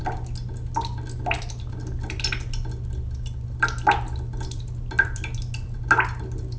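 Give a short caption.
Water dripping slowly from a tap into a cooking pot in a sink.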